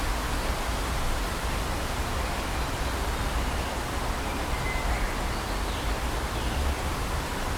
Willy-Brandt-Ring, Worms, Deutschland - Jüdischer Friedhof Heiliger Sand, Worms
Größter jüd. Freidhof in Europa. Zuggeräusche, Wind, Vogelstimmen.